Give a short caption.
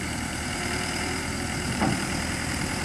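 Mustang 2109 skid-steer loader's diesel engine running steadily as the machine drives and turns.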